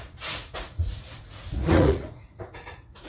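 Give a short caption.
Kitchen clatter as a frying pan is got out: cupboard doors and drawers opening and closing, with cookware knocking and scraping.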